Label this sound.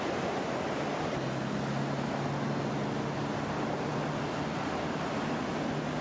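river rapids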